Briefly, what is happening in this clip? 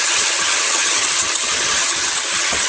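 A butter-and-flour roux sizzling steadily in a hot nonstick frying pan as chicken stock is added a little at a time and stirred in with a wooden spoon. A few faint taps of the spoon on the pan are heard.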